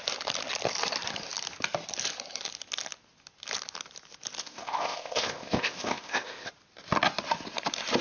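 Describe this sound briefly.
Clear plastic packaging bags crinkling and rustling as they are handled and opened, with a few short pauses.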